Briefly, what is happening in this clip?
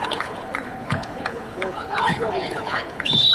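Volleyball arena crowd noise, with voices and scattered sharp claps.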